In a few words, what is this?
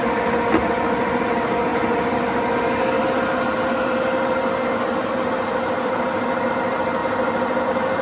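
machinery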